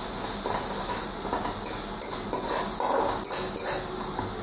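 Ginger-garlic paste masala sizzling steadily in an aluminium kadai as it is fried, while a spatula scrapes and taps against the pan in irregular strokes.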